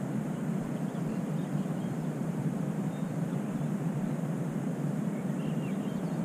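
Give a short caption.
Steady low rush of outdoor ambience.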